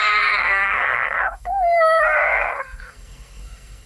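A human voice performing wordless sound poetry: a long, breathy, whimper-like vocal sound falling in pitch, a brief break, then a short pitched note and another breathy cry. It trails off after about three seconds.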